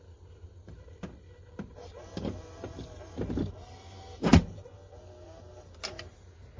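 Small electric motor of a homemade carbon arc lamp whirring in short runs, its pitch rising and falling as it drives the lower electrode's carriage back and forth to hold the arc current. Sharp pops and crackles from the carbon arc break in several times, the loudest just under four and a half seconds in; the arc is still unsteady before warming up.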